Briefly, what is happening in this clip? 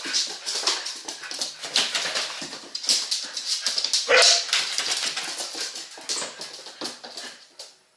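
Two dogs play-fighting, whining, yipping and barking in irregular bursts.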